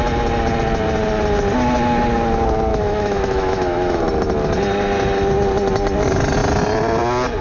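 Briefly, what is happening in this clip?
Rieju MRT Pro's two-stroke engine, fitted with an 86 cc Top Performance aluminium kit, 24 mm PWK carburettor and Voca 80/90 expansion pipe, under way on the road. The revs climb and fall repeatedly.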